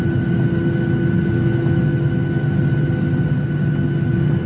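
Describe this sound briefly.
An airliner's jet engines heard from inside the passenger cabin: a loud, steady drone with a humming whine.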